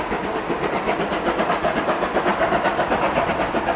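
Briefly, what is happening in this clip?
A steam train running.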